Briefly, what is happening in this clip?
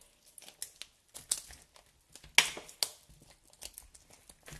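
Grey slime being stretched, torn and squashed by hand over a shell of small magnet balls: sticky crackling and tearing with sharp clicks.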